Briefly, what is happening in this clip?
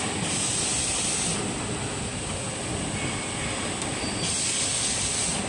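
Automatic 160 mm facial-tissue plastic-film packing machine running with a steady mechanical noise.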